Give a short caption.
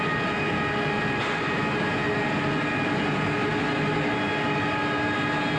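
Wood pellet production line running under load: electric motors, fans and the pellet mill make a loud, steady mechanical din with several steady whining tones over it.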